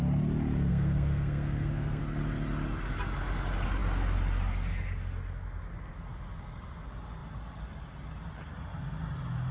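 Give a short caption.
Cars and a van driving off and passing close by one after another, their engines running.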